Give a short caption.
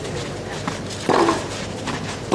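Tennis rally.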